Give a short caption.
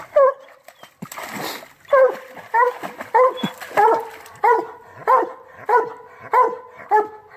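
Black and tan coonhound barking treed at a tree.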